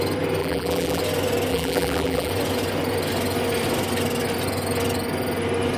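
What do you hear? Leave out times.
Tractor engine and drivetrain running steadily under way, heard from inside the cab.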